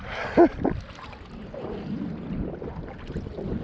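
Wind buffeting the microphone over choppy lake water lapping at a small fishing boat, a steady rushing noise. A brief voice-like grunt rises and falls about half a second in.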